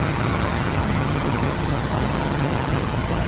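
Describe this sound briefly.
City road traffic on a wet street: a steady hiss of tyres on the wet road over a low engine rumble.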